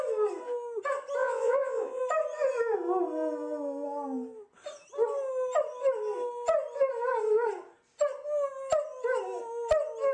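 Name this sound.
dog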